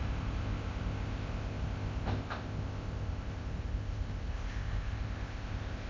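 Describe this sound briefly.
Diesel engines of a Liugong 906F mini excavator and a flatbed tow truck running steadily with a deep rumble while the excavator's boom moves and the truck's bed tilts down for unloading.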